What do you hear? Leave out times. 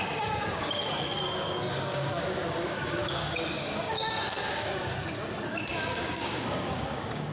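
Badminton rally in a large sports hall.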